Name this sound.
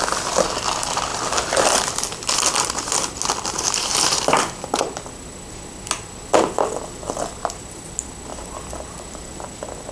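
plastic mailer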